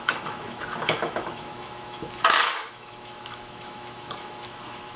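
A metal fork clicking and scraping against the cap of a new bottle of vanilla extract as it is pried open, with one louder scraping rasp just under two and a half seconds in, then a few light clicks as the cap is worked off.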